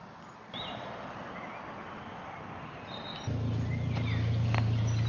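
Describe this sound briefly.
Outdoor ambience with small birds chirping.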